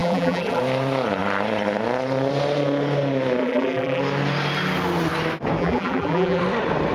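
Ford Focus WRC rally car's turbocharged four-cylinder engine revving hard, its note rising and falling repeatedly through gear changes. The sound breaks off abruptly about three-quarters of the way through, and after that the engine note is steadier.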